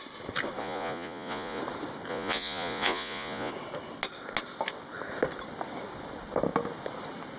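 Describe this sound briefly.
Hammer striking a steel chisel to cut a notch into a wet timber fence post.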